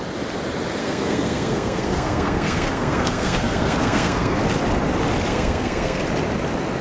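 Ocean surf washing up a sandy beach, a steady rushing that swells slowly, with wind rumbling on the microphone.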